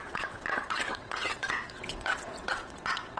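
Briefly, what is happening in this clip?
Kitchen work: dishes, bowls and utensils clinking and knocking in quick, irregular strokes.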